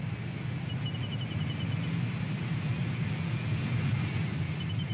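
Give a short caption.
Lockheed C-141 StarLifter's four turbofan jets as the transport comes in, touches down and rolls out on the runway.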